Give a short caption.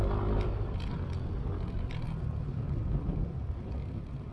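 Riding a Yamaha Mio i 125 scooter: wind rumble on the microphone over the scooter's single-cylinder engine running at road speed.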